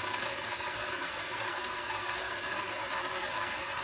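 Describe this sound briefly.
Hot water running steadily from a kitchen sink faucet, a constant rushing hiss.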